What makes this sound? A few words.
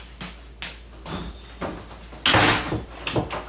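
door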